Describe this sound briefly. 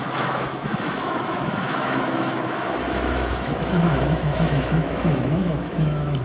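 De Havilland DH.60 Moth biplane flying overhead, its propeller engine droning steadily, louder at times as it passes and banks.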